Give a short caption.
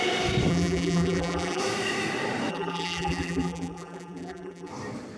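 JR East E233-series electric commuter train pulling out of a station and gathering speed past the platform. Its motors whine steadily over the rolling wheel noise.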